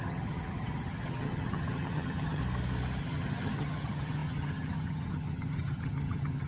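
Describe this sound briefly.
Large diesel engine of heavy earthmoving machinery running steadily at a low, even note, which shifts slightly a few times.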